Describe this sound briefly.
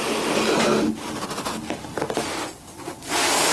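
Hand-drip coffee poured from a glass carafe into a ceramic mug.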